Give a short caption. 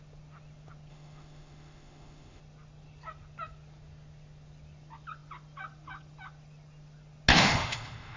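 Eastern wild turkeys calling in scattered short, sharp notes.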